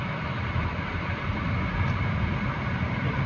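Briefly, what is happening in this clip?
Car cabin noise while driving: a steady rumble of engine and tyres on the road.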